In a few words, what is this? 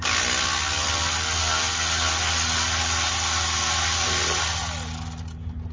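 power tool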